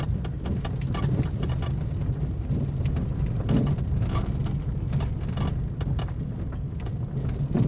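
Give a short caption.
Car driving along a loose gravel dirt track, heard from inside the cabin: a steady low rumble of engine and tyres, with many scattered clicks and ticks of grit and small stones under the tyres.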